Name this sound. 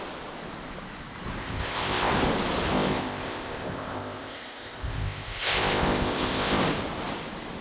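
ocean waves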